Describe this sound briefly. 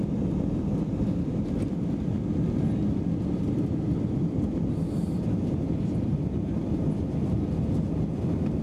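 Airbus A319's jet engines at takeoff thrust heard from inside the cabin during the takeoff roll: a loud, steady rumbling noise.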